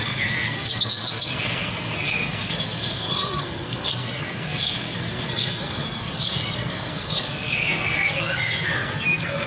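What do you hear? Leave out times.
A chorus of small songbirds chirping and twittering over a steady low rumble.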